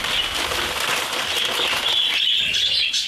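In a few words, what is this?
rubbing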